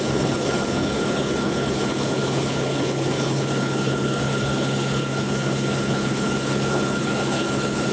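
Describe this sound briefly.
Loud, steady drone of a transport aircraft's propeller engines heard from inside its cargo hold, with a constant high whine above the drone.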